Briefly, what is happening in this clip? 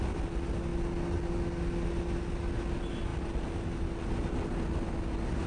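Kawasaki Z900's inline-four engine running at a steady cruise.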